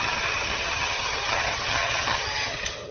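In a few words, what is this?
chainsaw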